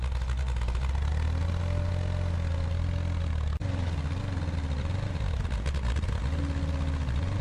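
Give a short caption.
Engine of an old backhoe loader running hard under load while the front bucket, fitted with a railroad-spike tooth bar, digs into the dirt.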